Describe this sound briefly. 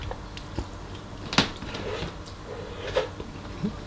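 Metal spoon scraping and clinking against a ceramic bowl while scooping rice.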